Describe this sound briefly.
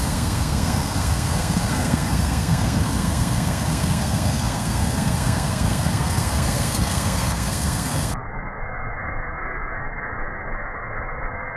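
A flamethrower running with a loud, steady rush of flame.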